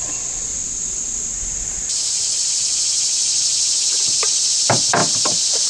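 Steady high-pitched insect chorus, getting louder about one and a half seconds in, with a few sharp knocks near the end.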